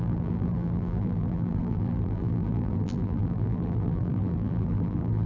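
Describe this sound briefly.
Steady cabin rumble of a Boeing 737-800 with CFM56-7B turbofans, heard from a window seat over the wing during the approach with flaps extended: engine and airflow noise. A few brief clicks sound through it.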